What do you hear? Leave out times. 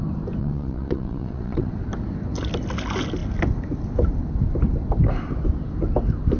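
Water slapping against a plastic fishing kayak's hull with wind on the microphone, a steady low rumble, broken by scattered small clicks and knocks.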